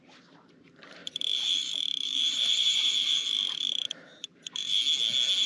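Fly reel drag buzzing as a hooked fish pulls line off the spool, in two runs, the first starting about a second in and the second after a short pause about four seconds in.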